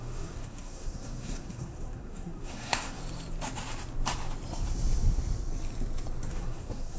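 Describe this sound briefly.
Rustling and crackling of silk lavender bushes as their stems and foliage are bent and worked into a metal basket.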